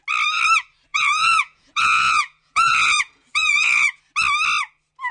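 Monkey screaming: seven loud, shrill calls in an even series, about one a second, each rising and then falling in pitch, with one short faint squeak near the end.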